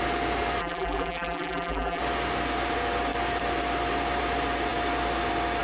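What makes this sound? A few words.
fan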